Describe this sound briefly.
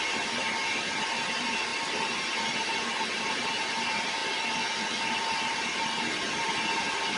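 A machine tool running steadily, giving an even whir with a constant high tone and no change.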